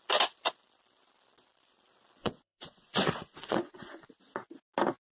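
Scattered sharp knocks and clatters of a cutting board and knife being picked up and handled, with a cluster of small taps about two and a half to three and a half seconds in.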